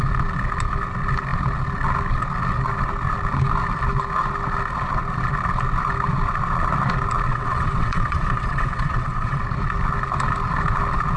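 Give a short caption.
Riding noise picked up by a bike-mounted action camera: a steady rumble of mountain-bike tyres on rough asphalt with wind on the microphone.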